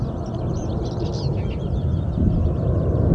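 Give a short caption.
Boeing 737-800's CFM56-7B jet engines on landing approach: a low rumble with a steady whine that grows steadily louder as the airliner nears. Small birds sing and chirp throughout.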